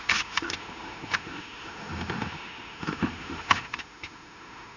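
Scattered sharp clicks and knocks, the loudest near the end, over a steady low hum.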